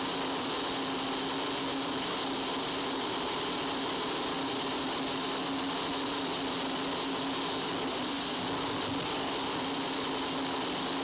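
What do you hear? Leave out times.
Harsh noise wall: a loud, dense, unchanging mass of distorted noise at every pitch, with a steady low drone and a bright hiss riding on top.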